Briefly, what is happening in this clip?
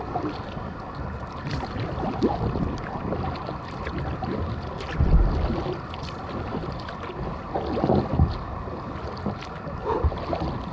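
Kayak paddle strokes in calm water: repeated light splashes and drips at an uneven pace.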